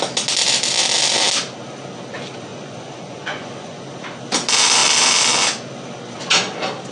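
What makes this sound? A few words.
welding arc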